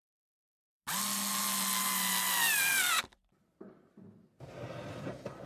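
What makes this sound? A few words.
cordless drill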